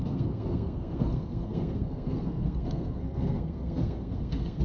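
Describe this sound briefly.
Passenger train running at speed, heard from on board.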